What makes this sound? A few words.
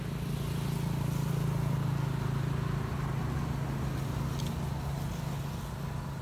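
road traffic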